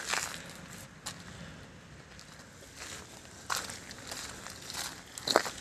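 Footsteps on wet, gritty pavement: irregular scuffs and clicks, with one sharper click near the end.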